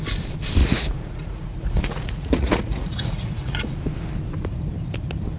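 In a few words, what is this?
rod holdall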